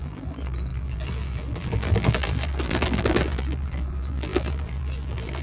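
Domestic pigeons cooing in a loft, with a burst of scuffling and rustling about one and a half to two and a half seconds in as birds are handled.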